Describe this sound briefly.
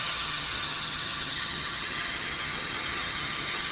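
Cordless angle grinder with a thin cut-off wheel cutting 19-gauge steel sheet.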